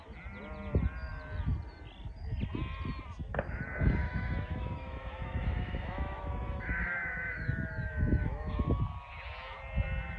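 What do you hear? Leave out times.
A flock of sheep bleating, with many overlapping calls all through and several brief low rumbles in between.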